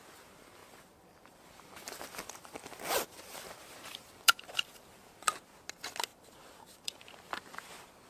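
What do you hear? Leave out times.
Knife, sheath and folding saw being handled.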